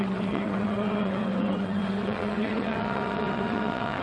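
Concrete-pouring machinery running with a steady motor hum.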